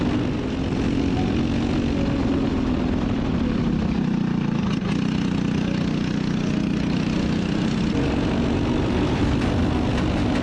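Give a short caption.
Small four-stroke go-kart engine running at high revs, its pitch wavering a little up and down as the kart is driven.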